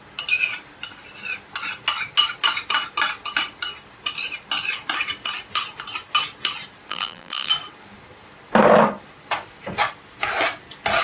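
Metal spoon scraping the inside of a ceramic bowl in quick, ringing strokes as tomato sauce is scraped out into a frying pan. Near the end there is one louder knock as the empty bowl is set down, followed by a few strokes of stirring in the pan.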